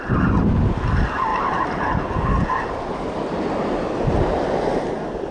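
Fishing reel whirring with a steady whine while a hooked shark is being fought, fading out after about three seconds. Wind buffets the microphone in low thumps over the wash of surf.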